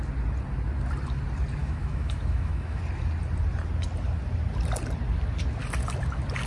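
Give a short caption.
Outdoor lakeshore ambience: a steady low wind rumble on the microphone with water lapping.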